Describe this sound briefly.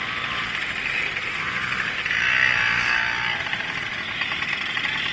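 Steady outdoor din of a crowd of moped riders milling about with their machines, with mechanical clicking and rattling and a couple of louder swells.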